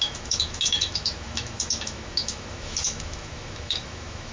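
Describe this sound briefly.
Metal ladle clinking and scraping against a stainless steel skillet while spreading cooking oil around the pan, in irregular sharp clinks.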